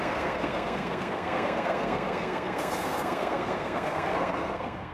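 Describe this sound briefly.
Melbourne suburban electric multiple-unit trains (Comeng and Siemens sets) running past on the line: a steady, rising rumble of wheels on rail that swells as a train approaches, with a brief high hiss at its loudest point.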